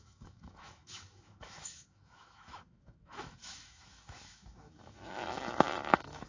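Inflatable vinyl beach ball being handled: light crinkles and rubs of the plastic, then about five seconds in a louder rush of air escaping as the ball is pressed, with two short squeaks of the vinyl under the hand.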